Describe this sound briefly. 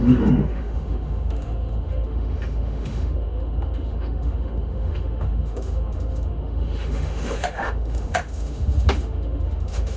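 Metal fork clinking and scraping against a plate as spaghetti is twirled and eaten, with a steady low hum underneath.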